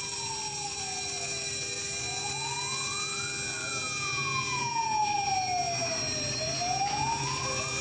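Micro CNC mill milling a circular pocket in aluminium: a steady whine from the spindle, with a second whine that slowly rises and falls in pitch, about once every five seconds, as the axis stepper motors speed up and slow down while the end mill goes round the circle.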